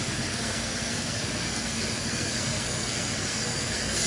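TIG welding on mild steel: a steady electric hum and hiss from the welder and its arc. The hiss brightens briefly near the end.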